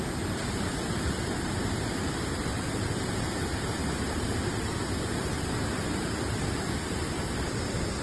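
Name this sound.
waterfall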